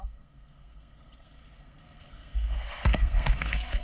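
A pickup truck driving past close by on a dirt and gravel road, coming in with a low rumble over the second half and loose stones crunching and popping under its tyres in the last second or so.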